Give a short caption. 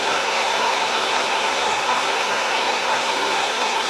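Handheld hair dryer fitted with a diffuser, running steadily: a constant rush of air with a faint motor whine.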